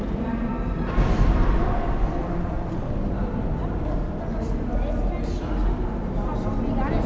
St. Gallen (CH), main station, hall
recorded june 16, 2008. - project: "hasenbrot - a private sound diary"